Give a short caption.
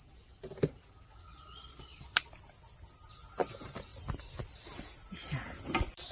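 Steady high-pitched chorus of forest insects, with scattered sharp knocks and taps over it.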